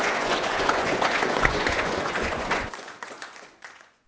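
Congregation applauding, with dense clapping that dies away about three seconds in.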